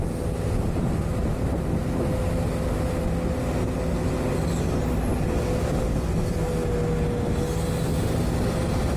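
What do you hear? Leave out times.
Hydraulic pump of a Huina 580 RC hydraulic excavator running with a steady mechanical whine and rumble, the pitch dipping briefly a few times as the arm and bucket dig under load.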